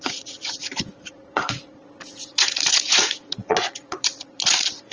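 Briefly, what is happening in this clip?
Shiny wrapper of a hockey card pack crinkling and crackling as it is handled and torn open, after a few lighter clicks of cards and cardboard being set down.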